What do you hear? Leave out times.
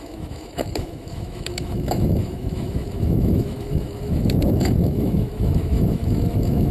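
Mountain bike riding off along an asphalt street: a few clicks as it gets going.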